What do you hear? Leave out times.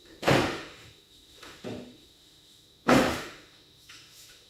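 Four sharp metal knocks, each ringing briefly, the third softer: power tools in their holders being set down and shifted on a steel tool table.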